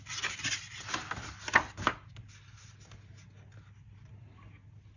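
A page of a paper instruction booklet being turned. The paper rustles for about two seconds, with two sharp flicks of the page near the end of the turn, then only faint handling.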